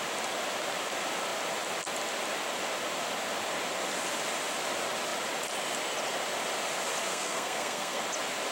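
Steady, even hiss of outdoor ambience beside open harbour water in heavy snowfall, with a few faint, short, high ticks.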